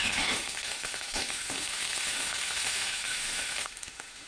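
Green chillies and dried red chillies sizzling in hot oil in a steel kadai for a tempering (tadka), stirred with a steel ladle that clicks against the pan. The sizzle is loudest in the first half second and dies down about four seconds in.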